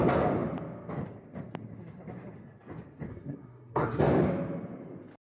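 Corrugated steel deck sheets being shifted, a rumbling metal scrape in two long rushes: one fading over the first second, another about four seconds in that cuts off suddenly.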